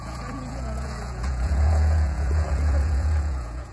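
Motorcycle engine running close by, a low rumble that grows louder about one and a half seconds in and falls away near the end.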